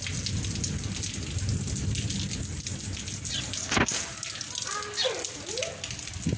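Steady rain falling, with a single sharp click about three and a half seconds in.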